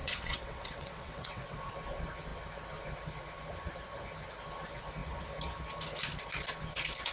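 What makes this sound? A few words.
craft supplies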